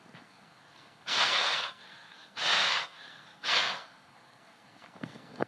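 A woman breathing hard from exertion during a floor exercise: three loud, forceful breaths about a second apart, close to a clip-on microphone.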